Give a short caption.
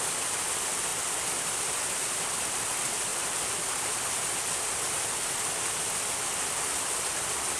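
Small wild mountain stream rushing and splashing steadily, water pouring over a little water wheel.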